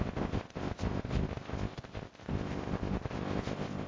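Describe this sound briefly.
Weimaraner puppies eating noisily from plastic bowls set on newspaper: a dense crackle of chewing, licking and paws on the paper, with sharp clicks of teeth and bowls.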